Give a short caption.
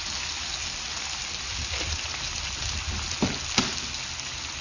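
Rice frying in a wok, sizzling, with a metal spatula scraping and tossing it against the pan.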